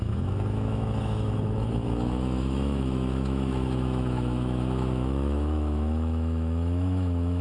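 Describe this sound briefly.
Polaris RZR side-by-side engine heard close up while driving on a dirt trail, its pitch climbing and dropping several times as the throttle is opened and eased off.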